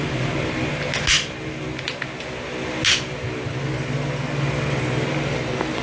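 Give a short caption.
Handling noises from a rotary hammer and its hard plastic carry case: a few separate sharp clicks and short scrapes.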